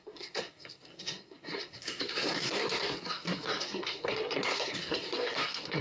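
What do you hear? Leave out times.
Crinkling and rustling of mylar food-storage bags and a plastic oxygen-absorber packet being handled, in irregular stretches.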